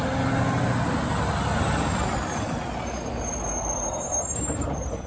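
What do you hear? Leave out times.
Autocar ACX Labrie Automizer side-loader garbage truck driving slowly past on a snowy street.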